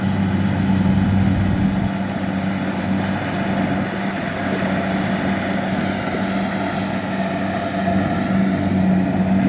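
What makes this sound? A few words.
combine harvester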